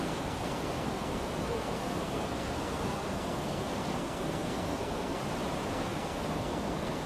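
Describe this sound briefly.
Small mountain waterfall pouring into a rocky pool: a loud, steady rush of falling water, heaviest in the low end.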